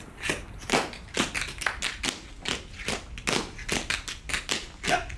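Several tap dancers' taps striking a hard floor in a rhythmic tap routine: sharp clicks, several a second, in uneven clusters.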